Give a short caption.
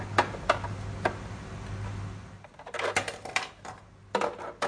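Scattered clicks and knocks of a hard 3D-printed plastic boat hull and its fittings being handled and set against a tabletop, with a steady low hum underneath.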